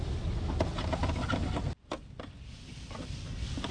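Metal spatula scraping and clicking against a steel griddle tray while stir-frying noodles, over a steady low rumble. About two seconds in the sound cuts out abruptly, then returns quieter, with a few more spatula clicks near the end.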